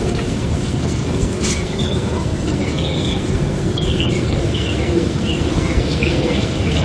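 Steady low outdoor background noise, with short bird chirps scattered through the middle.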